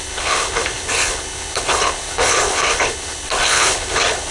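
A hand-held painter's paint scraper pushed across a metal Jeep grille, lifting off paint softened by chemical stripper and scraping it down to bare metal, in several separate scraping strokes with small clicks between them.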